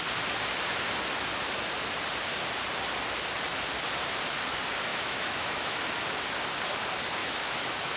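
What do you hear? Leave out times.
Steady rain falling, an even hiss throughout.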